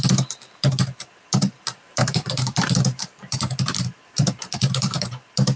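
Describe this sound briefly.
Computer keyboard being typed on in quick bursts of clicks with short pauses between them, as text is entered through a pinyin input method.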